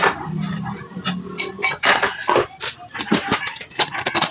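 A kitchen knife tapping on a wooden cutting board while chopping red chili peppers, a run of irregular sharp knocks, mixed with light metal-and-glass clinks.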